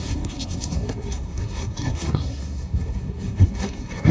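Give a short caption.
A plastic fork clicking and scraping against plastic takeout containers at irregular moments, with a few sharper clicks, over a steady low hum inside a car.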